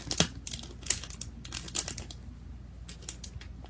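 Crinkling and tearing of packaging as a children's activity play pack is opened by hand: irregular sharp crackles, busiest in the first couple of seconds and then sparser.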